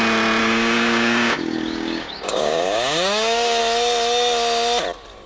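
A Husqvarna two-stroke chainsaw is revved up to full throttle and held there, twice. The first run changes and falls away about one and a half seconds in. The second climbs again and stops abruptly near the end, each run ending as the chain brake is tripped.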